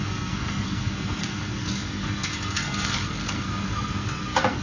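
Hot oil crackling and spitting as a fried pappadom is lifted out of the pan with a metal slotted spatula, heard mostly around the middle, over a steady low machine hum. A single metal knock near the end as the spatula strikes the pan.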